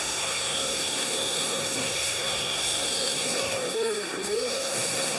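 DeWalt angle grinder running loud and grinding steel, throwing sparks. Its motor pitch dips under load about four seconds in, then recovers.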